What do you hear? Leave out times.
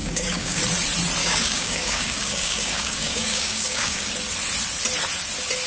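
Potato and taro root pieces frying and sizzling in a metal kadai, with small clicks and scrapes from a flat metal spatula stirring them.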